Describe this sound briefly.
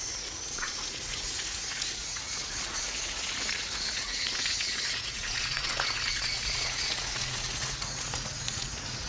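Steady chorus of insects singing outdoors, a high, shrill, wavering drone that runs without pause.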